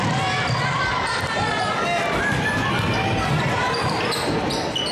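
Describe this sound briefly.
A basketball being dribbled on a hardwood gym floor, with players' shoes squeaking and a crowd talking and calling out.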